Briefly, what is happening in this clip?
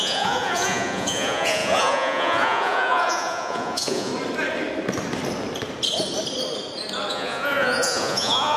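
Indoor basketball game: a basketball bouncing on the hardwood court and players calling out, echoing in a large, mostly empty gym.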